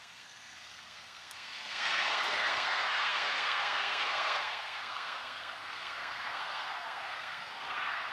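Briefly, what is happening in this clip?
De Havilland Canada Dash 8-400 turboprop's two Pratt & Whitney PW150A engines and propellers on the landing roll.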